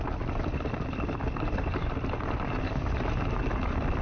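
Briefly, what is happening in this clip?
Haibike SDURO FullNine 4.0 electric mountain bike rolling downhill over a rough forest path: a steady rumbling noise with many small knocks and rattles as the tyres go over roots and stones.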